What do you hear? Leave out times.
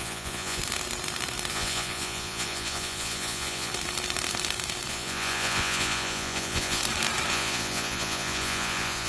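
Flux-cored arc welding on carbon steel plate: the arc crackles steadily and continuously as the bead is laid, with a faint steady hum underneath.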